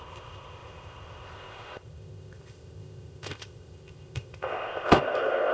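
PNI 8001 CB radio's speaker on receive, playing a signal generator's steady 1 kHz test tone over a low hum during a receive-sensitivity check. The tone cuts off about one and a half seconds in, a few clicks follow, and near the end a louder rush of FM receiver hiss comes up.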